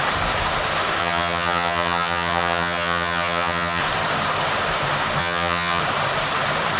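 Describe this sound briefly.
Shallow river flowing over stones, a steady rush of water.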